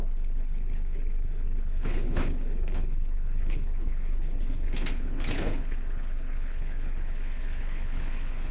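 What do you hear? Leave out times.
ER2 electric train running.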